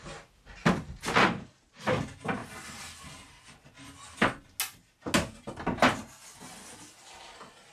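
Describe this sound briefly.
Wooden boards and gear being handled on timber shelving: a run of irregular knocks and clunks, wood against wood.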